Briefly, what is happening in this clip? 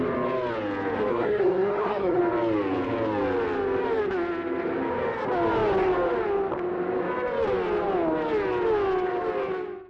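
Road-racing motorcycle engines revving and passing at speed, their pitch rising and falling repeatedly through gear changes.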